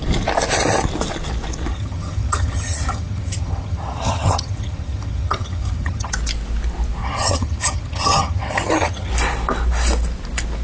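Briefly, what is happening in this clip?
A person slurping hot broth from a paper instant-noodle cup.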